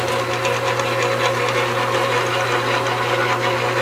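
Enco 9x20 metal lathe switched on and running with its gear train in neutral, driving a 3D-printed PLA 80-tooth gear: a steady motor hum with a light, fast ticking from the gears.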